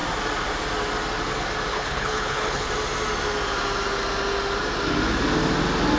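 Portable on-site flange facing machine running as it machines a pipe flange face: a steady motor whine with a loud, even hiss. The whine holds one pitch, then wavers and grows a little louder near the end.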